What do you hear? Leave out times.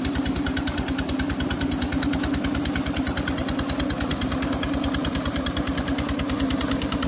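Engine running steadily with a fast, even knocking beat, with water gushing and splashing from a pump outlet into the pond.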